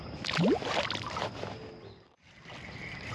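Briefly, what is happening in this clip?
A small smallmouth bass let go back into the river.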